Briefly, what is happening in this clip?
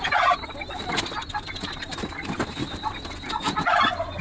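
Golden pheasants calling in short, harsh squawks.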